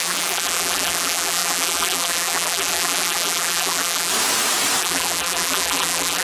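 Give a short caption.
Waterfall pouring into a rock pool.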